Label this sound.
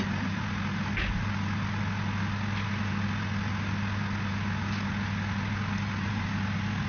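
frying pan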